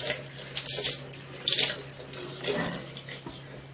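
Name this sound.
sink tap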